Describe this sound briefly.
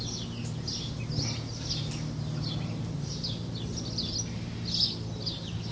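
Small birds chirping over and over in short, high, slightly falling notes, above a steady low hum.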